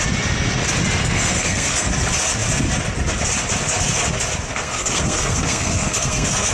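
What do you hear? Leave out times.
Metal wire roll cage trolley rattling and clattering without a break as it is pushed over tarmac. It is loud and very noisy.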